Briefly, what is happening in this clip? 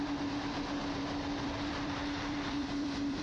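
Ski-Doo Renegade Adrenaline snowmobile running at a steady cruise: a constant engine drone over a broad rush of track and air noise.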